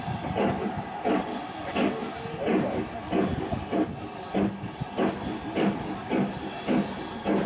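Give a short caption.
Exhaust beats of the LMS Black 5 two-cylinder 4-6-0 steam locomotive 45379 as it pulls away with a train.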